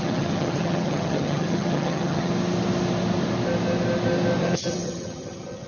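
Hong Kong MTR train carriage standing at a platform with its steady equipment hum. About three and a half seconds in, the rapid door-closing warning beeps begin. A second later the sliding doors shut with a knock and a burst of hiss.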